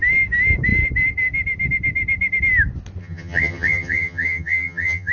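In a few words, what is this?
whistling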